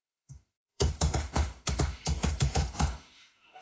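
Typing on a computer keyboard: one key tap about half a second in, then a quick run of a dozen or so keystrokes as a filename is typed.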